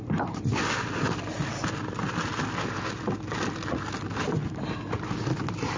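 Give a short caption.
Handling noise from unpacking a cardboard box: rustling packaging and scattered sharp taps and knocks.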